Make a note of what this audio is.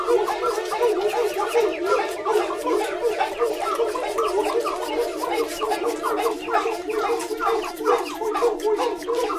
Sound effects > Human sounds and actions
Alien applause Bus
freesound20, cheering, mixed, processed, cheer, FR-AV2, Tascam, XY, experimental, indoor, applaud, Rode, applause, NT5, alien, crowd, solo-crowd